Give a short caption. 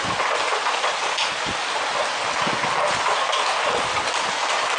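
Heavy rain falling steadily, with many drops ticking on a nearby hard surface.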